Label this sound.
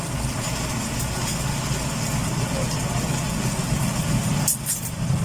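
gas stove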